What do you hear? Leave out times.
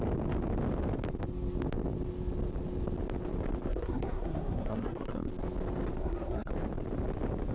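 A boat running at speed across the water: the engine's drone mixed with heavy wind rumble on the microphone.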